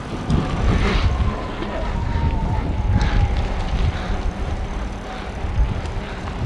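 Wind rumbling on the microphone while riding along a street, with a faint whine slowly falling in pitch over several seconds.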